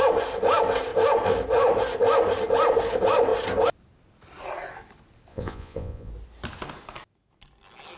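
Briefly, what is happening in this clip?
A hand panel saw crosscutting a wooden board.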